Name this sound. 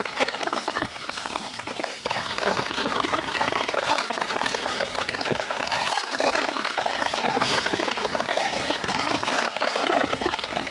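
rain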